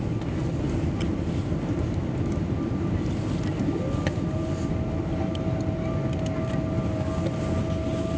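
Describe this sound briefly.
Cabin noise of a Boeing 777-200ER landing: a loud, steady roar of the engines and rushing air heard from a seat over the wing, carrying on through touchdown and the rollout with the spoilers raised.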